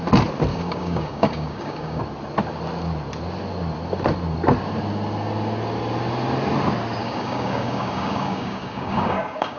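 An SUV's engine running and pulling away, its note rising a little about five seconds in. There is a sharp knock about half a second in, a few lighter knocks after it, and sharp cracks near the end.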